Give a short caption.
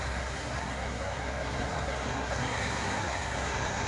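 Asphalt cold-milling machine chewing up the road surface, a steady heavy diesel machinery drone mixed with the engines of the trucks and other road-work vehicles working with it.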